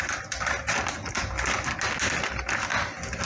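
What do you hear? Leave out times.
Plastic packet of diced pancetta crinkling and rustling in gloved hands as it is opened and shaken out into a saucepan, with irregular crackles and light taps.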